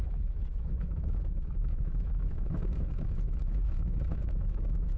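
Car driving along a dirt road strewn with loose stones: a steady low rumble of the tyres on the gravel, with many small ticks of stones under the wheels.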